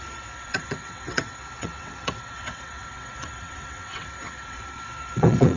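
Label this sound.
wrench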